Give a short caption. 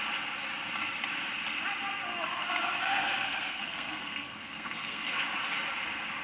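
Ice hockey play: a steady scrape of skates on the ice, broken by sharp cracks of stick and puck.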